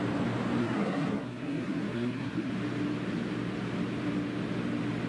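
West Japan Railway 500 series Shinkansen running past a station platform: a loud, steady rush of wheel and air noise with a steady hum under it, dipping briefly about a second in.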